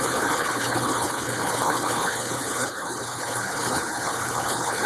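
A stainless-steel aronia berry destemmer running steadily, with an even machine hum under the hiss of water being sprayed from a hose.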